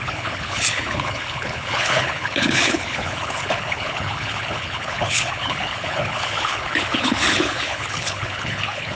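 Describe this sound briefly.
A crowd of farmed fish churning and splashing at the surface of a pond in a feeding frenzy.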